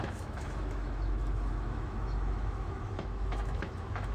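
A steady low rumble throughout, with a few short sharp clicks as raw chili-coated octopus is bitten into and handled.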